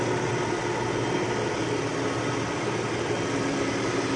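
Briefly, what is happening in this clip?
Chrysler Town and Country minivan's 3.3-litre V6 idling steadily, heard from the open engine bay.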